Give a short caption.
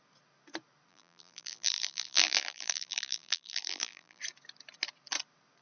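Trading cards handled by hand: card stock flicking, sliding and snapping as a stack is sorted and flipped through.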